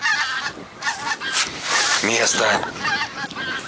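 Wild geese honking in flight overhead, a string of short repeated calls.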